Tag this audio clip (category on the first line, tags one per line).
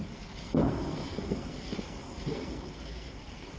Sound effects > Other
america
fireworks-samples
free-samples
patriotic
United-States